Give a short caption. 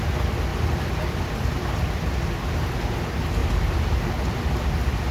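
Steady rain falling, an even hiss with no break.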